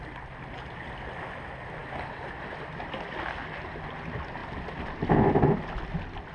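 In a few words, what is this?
waves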